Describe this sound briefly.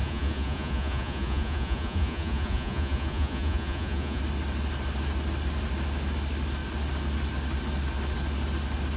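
1966 Cadillac's 7.0-litre V8 on Holley Sniper throttle-body fuel injection, idling steadily at just under 800 rpm with its idle air control motor unplugged. With the IAC disconnected the idle is rock solid, without the hunting up and down that the Sniper's IAC control causes.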